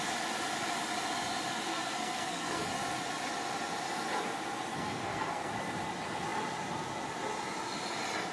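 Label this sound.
steam locomotive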